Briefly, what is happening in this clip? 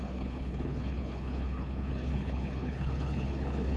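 WOLF WL825 wheel loader's Yunnei Euro V diesel engine running steadily while the loader digs into a soil pile and fills its bucket.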